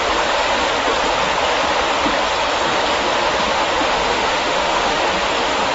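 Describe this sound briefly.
Shallow river rushing over rocks: a steady, even water noise.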